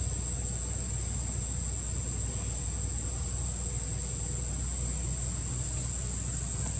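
Steady outdoor ambience: a continuous high-pitched insect drone over a low, even rumble.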